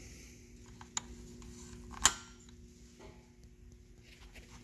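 A few faint clicks, the loudest a little over two seconds in, from switching on a portable battery booster, over a faint steady hum.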